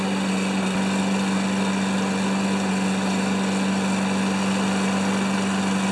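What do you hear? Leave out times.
Briggs & Stratton Quantum single-cylinder four-stroke engine on a Craftsman walk-behind mower, running steadily at a slightly low speed.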